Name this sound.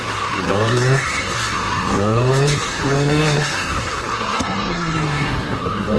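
clearing saw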